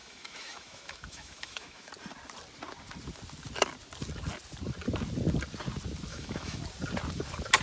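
A large equine animal breathing close to the microphone as it noses up to it. The sound is an uneven low rumble that grows louder about halfway through.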